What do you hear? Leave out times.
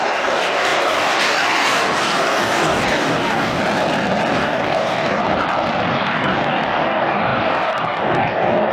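F-16D fighter jets climbing away in afterburner.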